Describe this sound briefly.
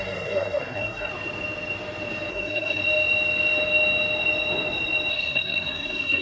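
Bernese Oberland Railway mountain train rolling along a curve, its wheels squealing in long, steady high-pitched tones over the rumble of the running gear.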